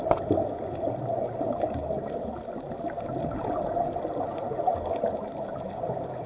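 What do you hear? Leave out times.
Underwater sound picked up by a diver's camera on a reef dive: a steady, muffled gurgling rush with many scattered faint clicks.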